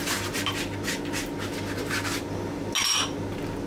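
Silicone pastry brush spreading sauce over a sheet of yufka pastry in soft, repeated rubbing strokes, with a brief louder, slightly ringing scrape about three seconds in.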